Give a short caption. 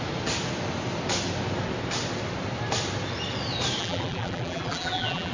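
Outdoor ambience.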